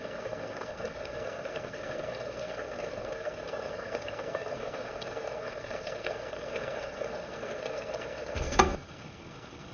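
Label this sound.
kitchen sounds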